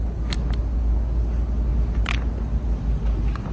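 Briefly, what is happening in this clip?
Filled plastic spout pouches being handled and set on a steel counting scale: scattered light taps and clicks.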